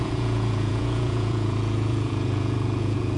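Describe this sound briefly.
Dirt bike engine running while being ridden, its pitch rising and falling with the throttle.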